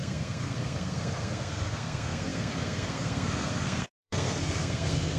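Steady low rumbling background noise with no animal calls, which cuts out completely for a moment about four seconds in.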